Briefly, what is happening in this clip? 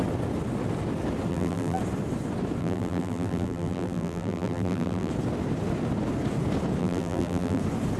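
A steam-hauled heritage train behind ex-GWR 0-6-0 pannier tank No. 5764, heard from an open carriage window: a steady rumble of the train running.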